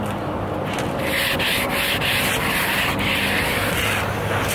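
A Chemical Guys tire applicator pad scrubbing tire sealant into a rubber tire sidewall, in a quick series of rough back-and-forth rubbing strokes.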